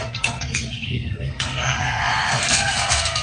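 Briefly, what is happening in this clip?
A cat crunching dry kibble from a steel bowl: a run of sharp, irregular crunches and clicks.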